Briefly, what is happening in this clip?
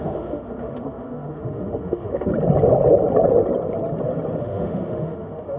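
A scuba diver breathing through a regulator underwater.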